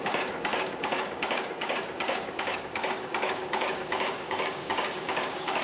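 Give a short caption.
RA-15S screw cold heading machine (a header for self-tapping screws) running at production speed.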